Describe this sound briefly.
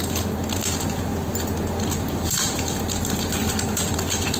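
Copper winding wire being unwound by hand from a toroidal transformer core: faint, irregular clicks, ticks and short rustles as the wire scrapes and springs against the core and the steel plate.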